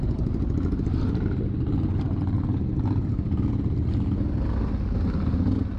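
ATV engine running steadily and loudly.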